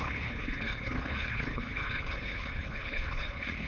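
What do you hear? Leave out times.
Small pit bike engine running while riding a dirt trail, with wind on the microphone.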